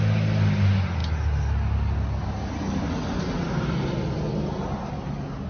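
Low rumble of a motor vehicle's engine. Its pitch drops about half a second in, and it then fades slowly.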